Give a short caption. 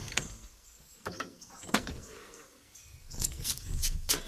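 A car drives past.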